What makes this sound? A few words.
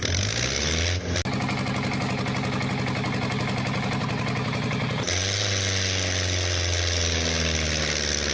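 engine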